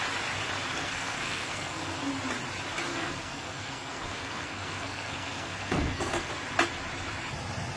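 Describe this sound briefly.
Marinated beef and chicken gizzards sizzling in their liquid in a pan.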